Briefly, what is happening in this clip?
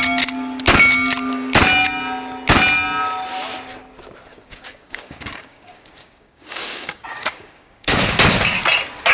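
Black-powder guns firing at steel targets. First comes a quick run of lever-action rifle shots, each answered by the ring of a struck steel plate. After a pause come several heavier blasts from a side-by-side shotgun with no ringing.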